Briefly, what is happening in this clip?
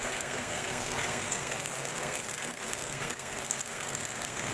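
Rain falling steadily on the ground and leaves, a dense patter of drops.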